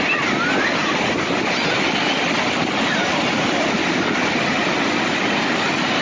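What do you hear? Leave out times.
Ocean surf breaking and washing in steadily along the shore, with a few faint distant voices of people in the water.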